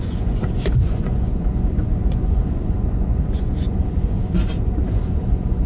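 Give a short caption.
Steady low hum of a car's engine running while parked, heard from inside the cabin.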